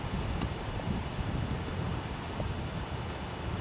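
Steady outdoor background noise with a low wind rumble on the microphone.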